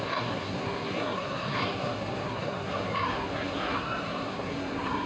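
Birds calling outdoors: a series of short, harsh calls, about one a second, over a steady background hum of wind and distant rumble.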